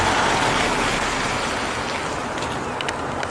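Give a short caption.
A car driving on a gravel road, its tyres crunching over the stones under a low engine hum.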